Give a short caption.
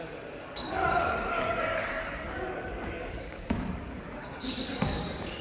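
Indoor basketball play.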